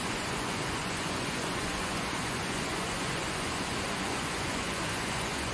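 River water rushing steadily over rocks and stones, an even hiss with no breaks; a low rumble joins in near the end.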